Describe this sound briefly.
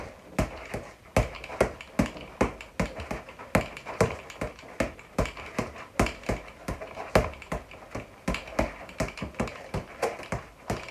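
Boxing gloves slapping a floor-to-ceiling ball in quick combinations.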